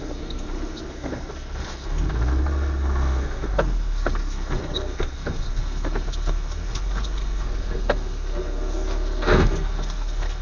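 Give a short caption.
Car engine running at low speed with steady road rumble as the car drives a rough road.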